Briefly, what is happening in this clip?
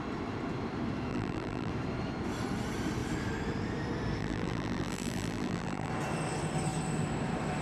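Pacific National 81 class diesel locomotives hauling a loaded grain train past, their engines running steadily.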